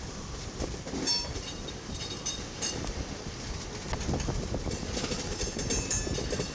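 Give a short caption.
California Northern Railroad diesel locomotive 1569 hauling a covered hopper car along the track: engine rumble with the wheels clicking over the rail joints.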